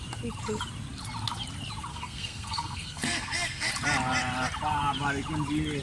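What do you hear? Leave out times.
Birds calling over and over in short repeated calls.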